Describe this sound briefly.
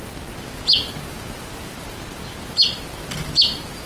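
Finch chirping.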